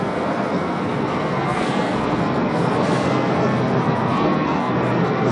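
A SEPTA Broad Street Line subway train standing at the platform, running a steady noise with a low hum that fills the station.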